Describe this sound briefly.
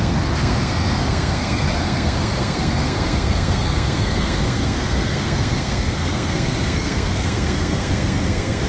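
Fast, swollen river rushing over a weir and through rapids: a loud, steady wash of water noise with a heavy low rumble.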